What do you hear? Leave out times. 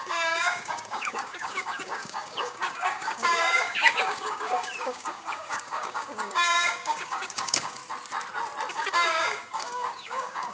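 A flock of domestic hens clucking steadily as they feed.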